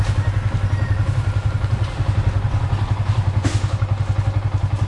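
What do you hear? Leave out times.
Motorcycle engine running steadily while riding along, with an even, fast low throb of firing pulses.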